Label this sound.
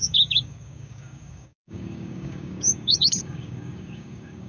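cinereous tit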